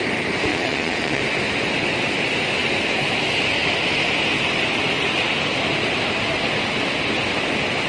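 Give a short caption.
Rushing water of a shallow, rocky stream pouring over stones: a steady, even rush with no breaks.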